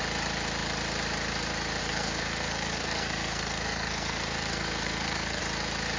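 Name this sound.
lawn tractor engine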